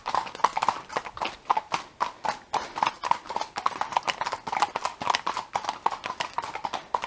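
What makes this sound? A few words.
horse hooves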